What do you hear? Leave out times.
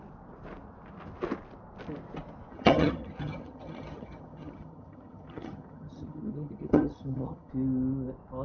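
Scattered clinks and knocks of hand tools and metal parts as a bolted-on step is taken off a tractor.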